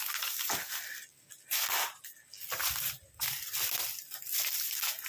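Footsteps crunching and rustling through brush and undergrowth, irregular, with one louder crunch about one and a half seconds in.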